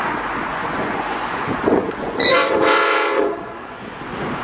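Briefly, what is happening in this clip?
G-class diesel locomotive passing close by.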